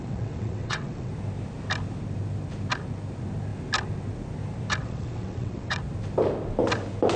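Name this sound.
clock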